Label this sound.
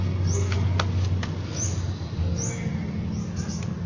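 bird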